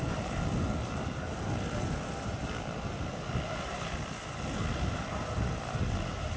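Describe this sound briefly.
Electric scale model CH-47 Chinook tandem-rotor helicopter in flight.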